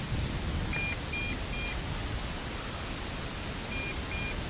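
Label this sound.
transmitter beeper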